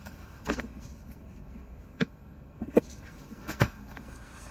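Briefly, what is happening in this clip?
Irregular sharp knocks and clicks, about eight in all, from handling a flat mop with a metal handle and stepping on a hard vinyl-plank floor, over a steady low hum.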